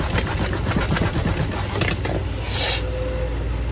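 A cloth rubbed over a leather handbag to lift small spots: soft, quick scrubbing strokes, with one brighter swipe near the end, over a steady low room hum.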